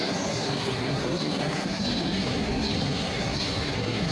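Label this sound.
bird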